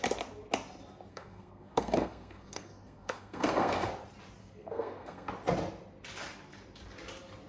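Kitchen handling noise: irregular clicks, taps and short rustling bursts of things being moved and set down.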